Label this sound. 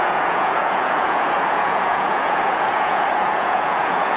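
crowd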